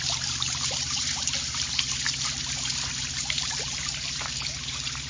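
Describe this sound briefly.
Water from a garden water feature pouring and trickling steadily, with a low steady hum underneath.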